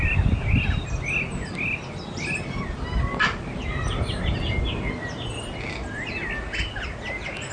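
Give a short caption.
Tui singing faintly: a continuous run of short, varied whistled notes mixed with sharp clicks.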